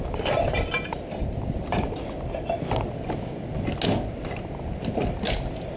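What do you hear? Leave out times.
Footsteps crunching over rubble of broken plaster, stone and wooden planks.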